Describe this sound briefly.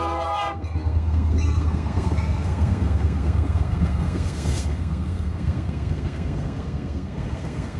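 A diesel freight locomotive's multi-note air horn sounds about six blasts of varying length as the train approaches a grade crossing, the standard warning for the crossing.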